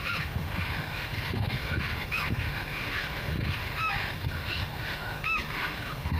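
A large flock of demoiselle cranes calling, many short overlapping croaking calls at once, faint.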